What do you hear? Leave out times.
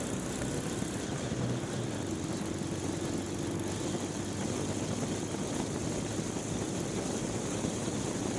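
2010 Ural sidecar motorcycle's air-cooled flat-twin engine running steadily while riding along, under heavy wind rushing over the bike-mounted microphone and road noise.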